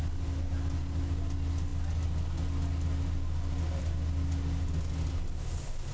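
Tour bus engine running as the bus drives along, a steady low drone that breaks up into a rougher rumble about five and a half seconds in.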